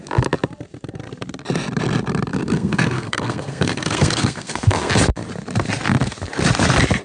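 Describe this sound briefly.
Irregular scraping, rubbing and scratching handling noises, broken by many sharp clicks and knocks at uneven intervals.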